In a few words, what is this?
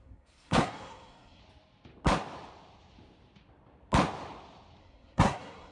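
gunshot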